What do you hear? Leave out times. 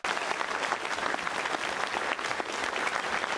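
A roomful of people applauding: dense, steady clapping.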